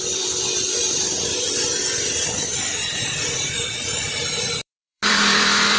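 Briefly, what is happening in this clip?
Water-cooled circular stone saw cutting through a white marble slab, a steady, loud cutting noise.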